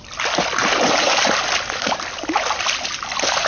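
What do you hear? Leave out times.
Hooked channel catfish splashing and thrashing in shallow water at the bank as it is reeled in and landed. There are three spells of splashing.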